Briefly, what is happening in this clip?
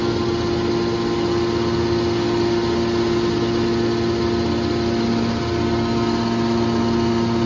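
Hydraulic power unit of a scrap steel baler, an electric motor driving the hydraulic pump, running with a steady hum that holds several fixed tones.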